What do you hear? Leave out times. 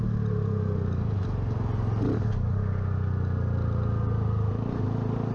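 Motorcycle engine running steadily at highway speed, heard from on the bike with road and wind noise.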